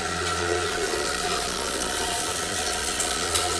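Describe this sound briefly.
Water running from a mono basin tap into a ceramic wash basin and draining down through the new waste and plastic bottle trap.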